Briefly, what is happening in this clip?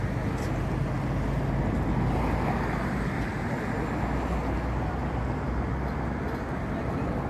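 Steady rumble of road traffic, with indistinct voices mixed in.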